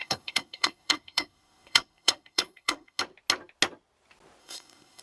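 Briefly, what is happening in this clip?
Steel hammer driving a nail into thin round wooden poles.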